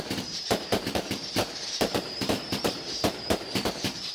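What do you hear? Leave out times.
A firework barrage fires shot after shot in quick, uneven succession, a dense run of bangs and cracks.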